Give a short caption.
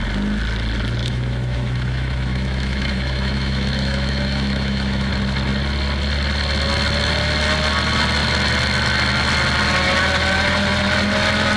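Quad bike (ATV) engine running under way, heard from the rider's own machine.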